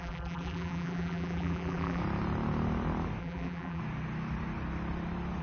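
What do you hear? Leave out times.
Road traffic.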